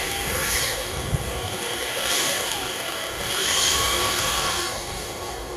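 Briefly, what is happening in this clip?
Electric motor of a 1/10-scale RC drift car whining, its pitch swooping up and down several times as the throttle is worked through a drift, over a steady hiss of hard drift tyres sliding on a smooth concrete floor.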